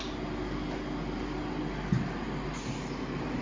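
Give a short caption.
Automatic carousel screen-printing press and conveyor dryer running with a steady machine drone and hum.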